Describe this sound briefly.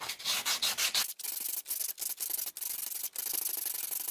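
Sandpaper rubbed by hand along the edge of a small piece of thin folded sheet steel, in runs of quick back-and-forth strokes with short pauses between them.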